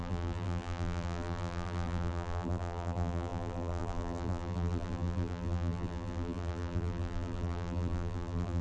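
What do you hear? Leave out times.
Wind rushing over the microphone of a car driving at speed, with the car's road noise underneath: a steady, unbroken rush with no distinct events.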